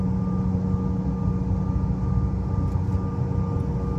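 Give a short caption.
Airliner engines and cabin heard from inside the cabin as the plane moves on the ground: a steady, even hum with a strong droning tone that neither rises nor falls.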